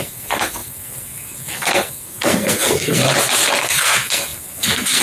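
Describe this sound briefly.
Masking tape being handled, pressed and rubbed down onto a model airplane's wing tip, heard as irregular soft rustles, crinkles and small clicks.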